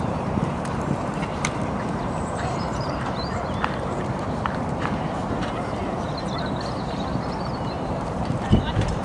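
Pony's hoofbeats at a canter on the sand arena, faint against a steady outdoor background hiss, with a few sharp clicks and a couple of heavier thuds near the end.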